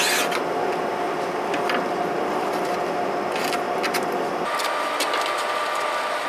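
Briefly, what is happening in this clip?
Hands working pool-table cloth with a utility knife and scissors.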